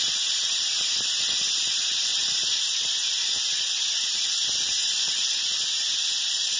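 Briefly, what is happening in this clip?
Binks 7E2 texture spray gun hissing steadily as compressed air atomizes drywall mud, spraying orange peel texture onto drywall.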